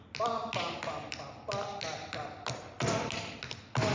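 Dance footwork on a stage floor: sharp taps in an even rhythm, about three a second, with a man's voice faintly vocalizing the rhythm between them.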